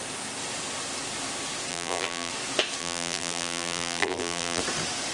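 Chopped onion sizzling in hot oil in a stainless steel pot, a steady hiss. A few light clicks and knocks stand out about two, three, four and five seconds in.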